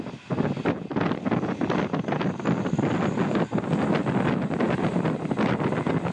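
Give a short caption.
Wind buffeting the microphone.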